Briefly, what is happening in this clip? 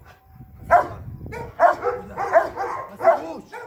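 Large black dog barking repeatedly in short, quick barks.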